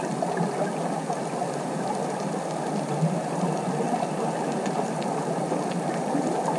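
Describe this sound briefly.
Underwater ambience picked up by a camera on the seabed: a steady, crackling, fizzing hiss.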